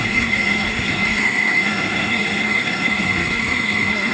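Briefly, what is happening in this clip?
Steady machinery hum with a constant high whine, unchanging throughout.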